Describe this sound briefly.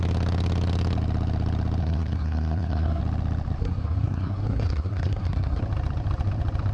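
An engine running steadily.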